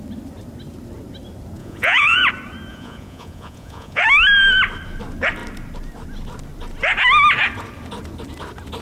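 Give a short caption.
A canine yelping.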